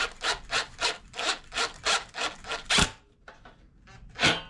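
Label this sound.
hand saw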